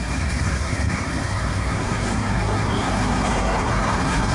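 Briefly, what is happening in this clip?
Street traffic.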